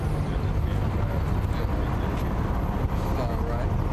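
Steady low rumble of street traffic at a city intersection, with faint voices in the background.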